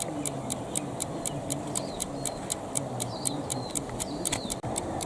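Balance-wheel escapement of a 1962 AEG electromechanical time switch ticking, a steady quick tick at about four to five ticks a second. The once-stuck escapement is running freely again after lubrication.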